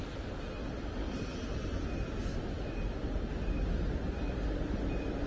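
Commuter train running past with a steady low rumble, and a level-crossing alarm chiming faintly at regular intervals.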